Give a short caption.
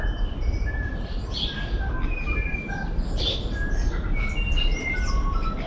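Tui singing: a varied, broken run of short whistled notes, chirps and sharp clicks.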